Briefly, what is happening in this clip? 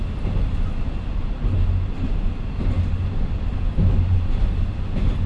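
Interior running noise of a JR Shikoku KiHa 54 diesel railcar: a steady low rumble from its twin Niigata DMF13HS diesel engines and the wheels on the rail.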